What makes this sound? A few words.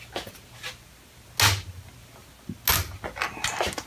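mallet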